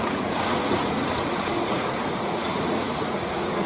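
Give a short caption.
H0-scale model freight train rolling along the track: a steady rushing rumble of wheels on rail that eases slightly as the train moves away.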